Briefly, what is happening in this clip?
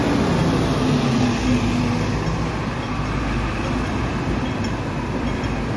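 City street traffic.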